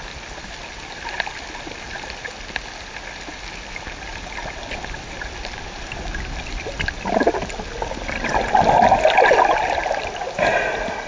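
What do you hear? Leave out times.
Underwater water noise.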